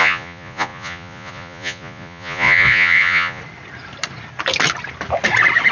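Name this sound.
fishing reel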